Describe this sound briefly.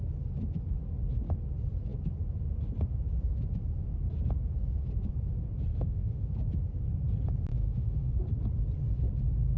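Car driving on a snow- and slush-covered road, heard from inside the cabin.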